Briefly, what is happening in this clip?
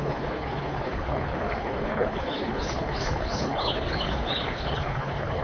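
Steady rushing of a river's current.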